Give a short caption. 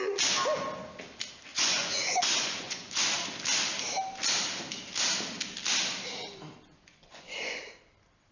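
Hard violent impacts.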